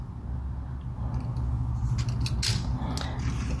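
A few faint, sharp clicks of small die-cast toy cars being handled and picked up off a workbench, over a low steady hum.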